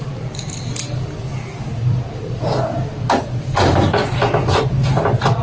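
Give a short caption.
A screwdriver driving screws into a desktop computer's motherboard and steel chassis: small metallic clicks and scrapes.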